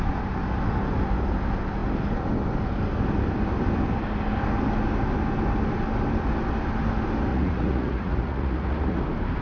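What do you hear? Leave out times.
Yamaha MT-15's single-cylinder engine through its stock exhaust, running at steady revs on the move, under a constant rush of wind and road noise.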